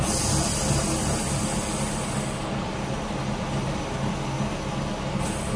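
The car ferry's MWM diesel engine running steadily, a low hum heard inside the wheelhouse. A high hiss comes in for about two and a half seconds near the start, and again briefly near the end.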